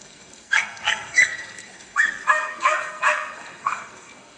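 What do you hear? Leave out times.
A Border Collie barking in repeated volleys, several quick, high-pitched barks at a time with short pauses between.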